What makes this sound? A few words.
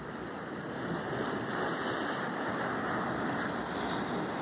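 waves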